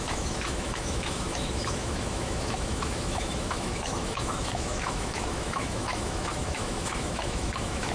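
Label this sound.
horse hooves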